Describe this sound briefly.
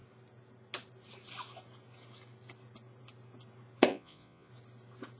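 Nylon-shelled padded CFL winter parka: several sharp snaps as its press-stud fasteners are pulled open one after another, with the shell fabric rustling between them.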